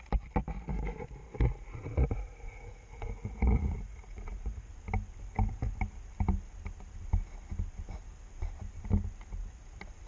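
Irregular muffled knocks and thuds with a low rumble, heard underwater beneath the ice, about one or two a second with no steady rhythm.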